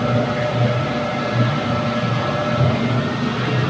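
Suzuki 175 outboard motor running steadily with the boat under way, a level engine drone with the rush of the wake and wind over it.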